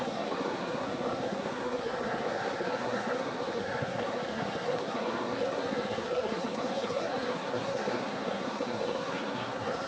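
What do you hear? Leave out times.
A small motor running with a steady, unchanging hum, the drive of a lure-coursing machine pulling the lure line across the field. Birds chirp faintly now and then.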